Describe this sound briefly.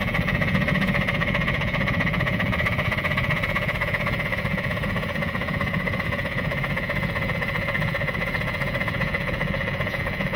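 Oil-fired 9-inch-gauge live steam locomotive working up grade at the head of a full passenger train, its exhaust barking in a rapid, steady beat.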